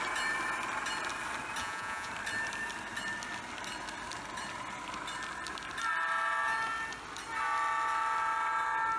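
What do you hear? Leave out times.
Sound-equipped HO scale model diesel locomotive sounding its horn.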